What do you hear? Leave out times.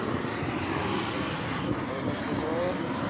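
Propane roofing torch burning steadily, a continuous low rush of flame as it heats a bitumen waterproofing membrane for torch-on laying.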